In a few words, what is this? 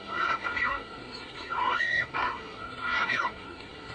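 screamer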